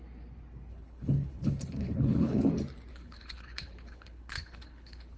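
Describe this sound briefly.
Light metallic clicks and ticks of a pick and tension wrench working the pins of a Paclock PL410-PRO padlock, a 7-pin lock with spool and serrated pins.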